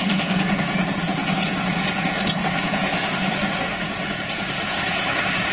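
Steam locomotive and its train of passenger coaches rolling past, a steady running noise with a hiss of steam and a couple of clicks from the wheels. The sound eases slightly about halfway through as the coaches follow the engine.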